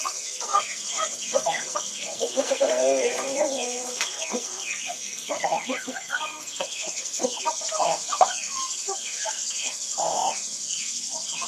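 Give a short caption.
Spanish White Face chickens clucking on and off.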